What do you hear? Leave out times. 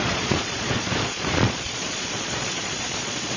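Aluminium pressure cooker whistling: a loud, steady hiss of steam jetting out past the weight valve on the lid. This is one of the whistles counted to time the cooking.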